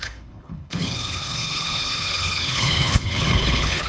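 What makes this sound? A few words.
impact wrench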